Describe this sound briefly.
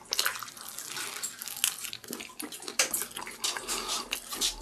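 Close-miked eating of a croffle with whipped cream and chocolate syrup: irregular crisp crunches and wet chewing smacks, one after another.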